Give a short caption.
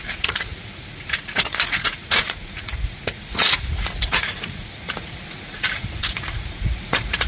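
Die-cast metal and plastic model tanker truck being crushed and ground under flip-flop soles on concrete.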